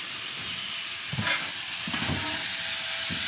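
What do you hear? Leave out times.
A steady hiss runs through.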